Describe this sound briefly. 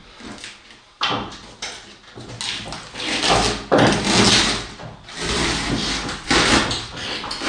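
Rexine leathercloth wall covering being ripped off the interior panels of an AEC Routemaster bus: repeated irregular tearing and scraping noises, with a few knocks in between.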